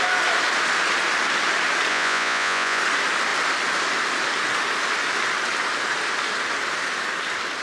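Audience applauding steadily, the clapping easing off a little near the end.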